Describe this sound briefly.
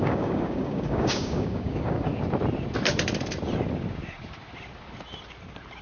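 Heavy trucks running close by.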